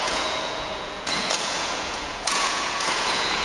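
Badminton rackets striking a shuttlecock during a rally, several sharp hits a second or so apart, echoing in a large hall over the general noise of play.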